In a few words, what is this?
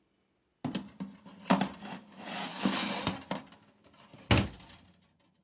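oven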